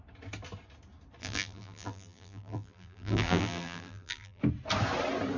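Keys jangling on a keyring amid knocks and thumps of someone moving and climbing, then a longer rustle of fabric from about five seconds in.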